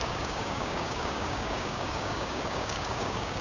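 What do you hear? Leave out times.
Steady rain: an even hiss with scattered sharp hits of individual drops.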